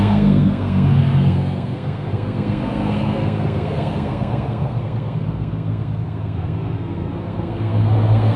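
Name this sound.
vehicle engine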